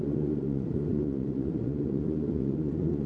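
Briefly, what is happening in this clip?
Steady drone of a Boeing airliner's jet engines and rushing air, heard inside the cabin as the plane climbs after takeoff.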